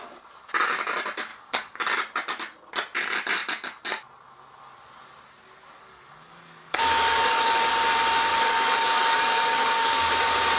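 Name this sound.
belt grinder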